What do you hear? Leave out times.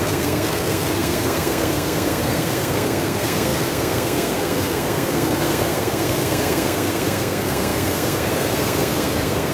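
Small waterfall cascading between boulders into a rocky pool: a steady, loud rush of falling and churning water.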